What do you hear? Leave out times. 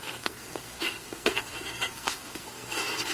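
Pencil scratching on paper in short, irregular strokes as lines are drawn.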